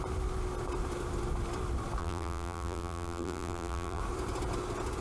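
Yamaha DT125 YPVS two-stroke single-cylinder engine running at a steady speed over a low rumble, with a few light ticks.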